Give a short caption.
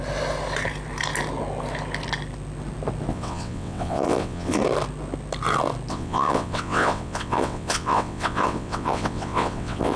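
Close-up crunching and chewing of crisp fried basreng (meatball chips).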